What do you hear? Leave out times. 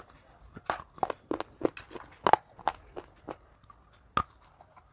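Baked clay pipe being bitten and chewed close to the mouth: an irregular run of sharp, dry crunches and cracks.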